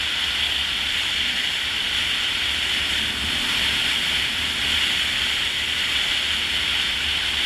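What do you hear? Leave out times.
Steady rush of wind on the microphone of a camera on a Honda VTR1000 motorcycle riding at road speed, with the bike's V-twin engine droning faintly underneath.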